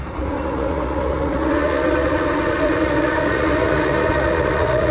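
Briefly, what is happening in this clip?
Steam whistle of Grand Canyon Railway 2-8-2 locomotive No. 4960 sounding for a grade crossing, each blast a chord of several notes.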